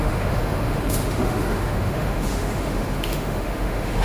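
Lips pressing and parting over freshly applied sticky lip gloss, making a few short, soft wet smacks.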